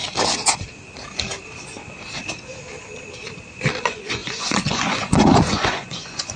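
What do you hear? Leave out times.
Paper card being handled.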